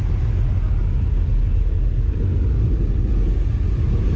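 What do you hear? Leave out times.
Steady, loud rush of wind and aircraft engine noise inside a jump plane's cabin with the jump door open.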